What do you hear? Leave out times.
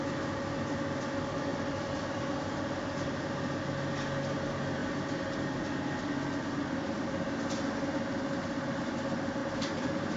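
Screw-type sawdust charcoal briquette extruder running under load as it pushes out briquette rods.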